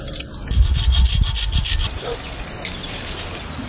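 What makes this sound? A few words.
knife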